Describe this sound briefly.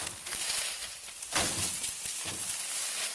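Cut sugarcane stalks rustling and clattering as they are gathered by hand, with irregular sharp knocks as stalks strike each other and the pile.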